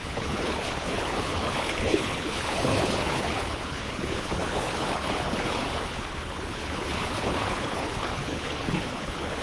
Gently rolling waves on the beach at low tide.